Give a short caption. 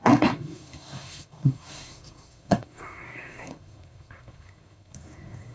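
A metal coin scraping the silver coating off a paper scratch-card ticket in quick back-and-forth strokes, in long runs.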